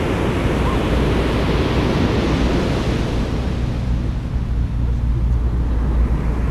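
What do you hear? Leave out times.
Mediterranean sea waves breaking and washing up the beach, three long swells of surf that build and fade, over a low rumble of wind on the microphone.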